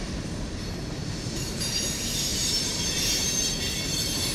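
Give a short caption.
Freight trains' hopper cars rolling past on the rails, a steady rumble and clatter.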